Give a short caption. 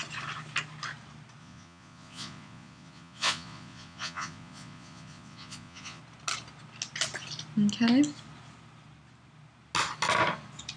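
Small scissors snipping through paper in short, irregular cuts.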